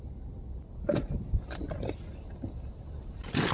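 A few scattered sharp ticks, then near the end boots splashing through shallow water, louder than anything before it.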